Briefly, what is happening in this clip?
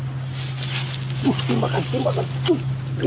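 Insects in the surrounding forest chirring in one steady, high-pitched drone that does not change, with a low steady hum underneath.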